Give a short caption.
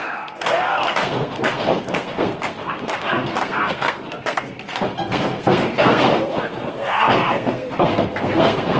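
Repeated thuds and slams of wrestlers hitting the ring mat and each other, over crowd shouting and chatter.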